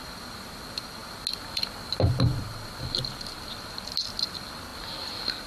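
Victorinox Swiss Army knives being handled: scattered sharp clicks of tools and scales, with the loudest a double snap a little over two seconds in, typical of a folding tool closing against its backspring.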